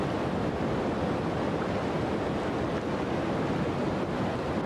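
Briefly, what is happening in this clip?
Whitewater river rapids rushing, a steady, even noise of churning water.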